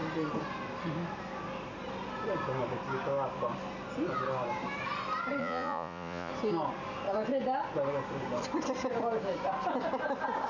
Corso Roma, Serra De Conti AN, Italia - ice-cream time
Life inside Caffè Italia: some kids arrived to eat ice-creams.
Recorded with SONY IC RECORDER ICD-PX440
Serra De Conti AN, Italy